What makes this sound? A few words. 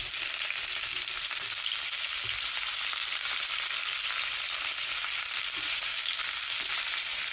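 frying food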